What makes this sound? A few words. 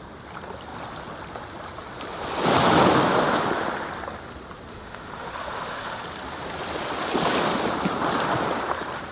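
sea waves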